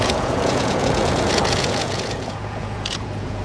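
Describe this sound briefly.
A Nissan minivan's engine running outdoors.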